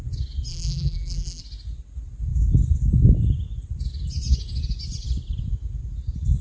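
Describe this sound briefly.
Several small birds chirping and singing in repeated short phrases, over gusts of wind rumbling on the microphone.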